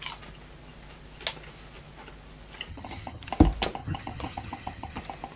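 Handling noise on a clip-on microphone: a thump about three and a half seconds in, then a run of quick, evenly spaced ticks, about seven a second.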